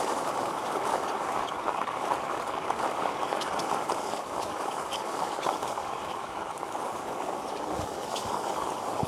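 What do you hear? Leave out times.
Electric bike in motion on a rough path: a steady rushing noise of tyres and wind.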